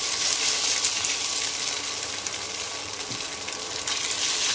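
Small spice-coated fish frying in a little hot oil in a nonstick pan, a steady crackling sizzle.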